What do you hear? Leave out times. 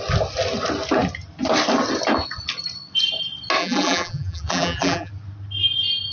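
A wooden spoon stirring and scraping a mixture of cut cluster beans and fenugreek leaves in masala around an aluminium pressure cooker.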